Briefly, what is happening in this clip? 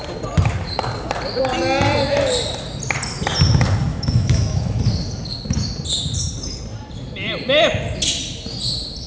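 Live game sound in a reverberant indoor sports hall: a basketball bouncing repeatedly on the court as it is dribbled, with players' voices calling out now and then.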